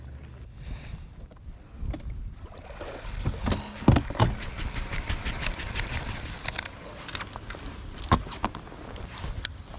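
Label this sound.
boat handling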